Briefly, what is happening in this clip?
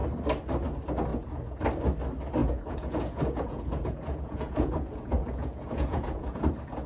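Bosch front-loading washing machine drum tumbling a full load of wet laundry in the wash cycle.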